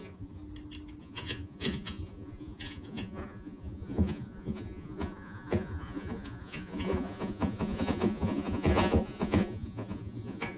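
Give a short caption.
Brass rods and slotted brass brackets clicking and tapping against each other as they are fitted together by hand, in irregular light clicks with busier clusters, over a faint steady hum.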